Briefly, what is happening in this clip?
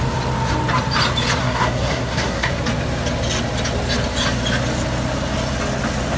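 Heavy diesel earthmoving machinery running steadily.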